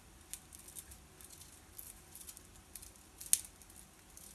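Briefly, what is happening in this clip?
Budgie nibbling and snipping at a dried-grass toy bundle with its beak: faint, scattered crisp clicks and crunches, with a couple of sharper snaps.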